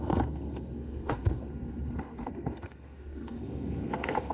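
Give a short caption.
Irregular plastic clicks, knocks and rattles of a small toy vehicle being handled and moved about, with a few sharper knocks standing out.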